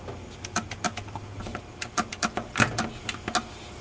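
A run of irregular light clicks and small rattles, with a faint low hum that fades out about two seconds in.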